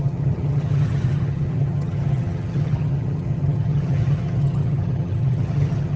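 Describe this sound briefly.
A boat's diesel engine running with a steady, evenly pulsing low drone, under faint wind and water hiss.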